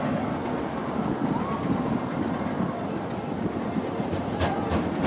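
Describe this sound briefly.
Roller coaster train running along its track.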